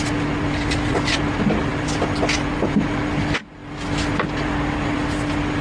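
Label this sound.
mechanical hum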